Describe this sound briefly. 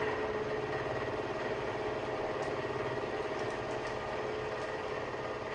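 Vertical milling machine running.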